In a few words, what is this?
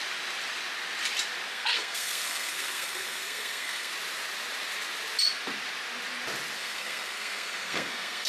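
wok cooking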